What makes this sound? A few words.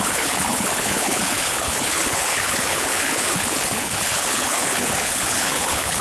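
waves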